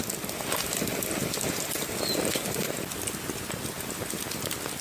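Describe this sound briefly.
Wood campfire crackling, with irregular sharp pops and snaps over a low hiss.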